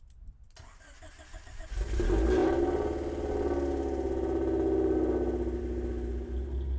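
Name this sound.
car engine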